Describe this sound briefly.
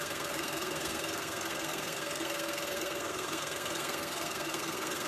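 Film projector running: a steady mechanical whirr and rattle from its motor and film-advance mechanism.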